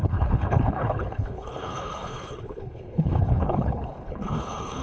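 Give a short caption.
Scuba diver breathing through a regulator underwater.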